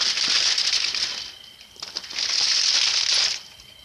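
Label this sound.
footsteps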